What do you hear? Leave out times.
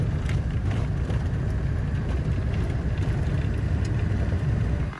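Ford Super Duty pickup with a 7.3 L Power Stroke turbodiesel V8, heard from inside the cab while driving: a steady engine and road rumble.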